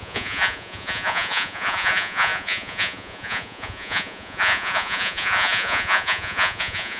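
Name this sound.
puppy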